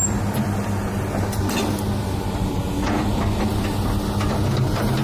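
Crawler excavator's diesel engine running steadily as the machine travels on its steel tracks, with a few sharp clanks and crunches from the tracks over the ground. The engine runs smooth, freshly overhauled after a broken piston ring.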